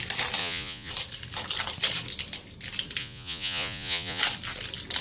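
Crinkly plastic toy wrapping crackling as it is picked open by hand, in quick irregular crackles that thin out about halfway through and get busier again near the end.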